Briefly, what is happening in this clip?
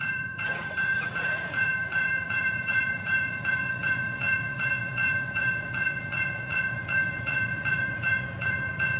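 Grade-crossing warning bell ringing steadily, over a low rumble.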